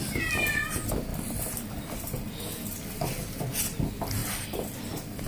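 A frightened puppy whimpering: one short, high-pitched whine that drops slightly in pitch, about half a second in. After it, a few faint clicks of claws on the stainless-steel exam table.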